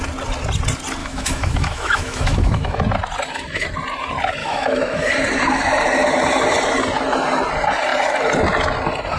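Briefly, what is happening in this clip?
Wind buffeting a rider-mounted camera's microphone in uneven gusts, over the rolling noise of a mountain bike on a dirt trail.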